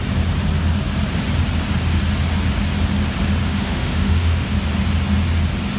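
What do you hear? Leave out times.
Steady loud roar of copper smelter furnace-hall machinery: a constant low hum under an even hiss, with no break.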